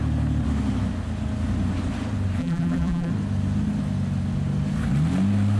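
Rock-crawling Jeep Wrangler's engine working in low gear as it climbs over boulders, its revs rising and falling with the throttle. There is a quick rise in revs about four and a half seconds in.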